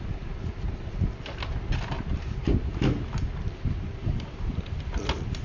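Plastic back cover of a PTC tower fan heater being eased off its housing: a scattering of plastic clicks and knocks, the loudest about three seconds in, over a low rumble of handling noise.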